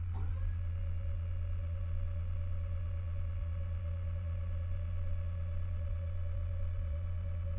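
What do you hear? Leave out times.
A large engine running steadily with a heavy low rumble.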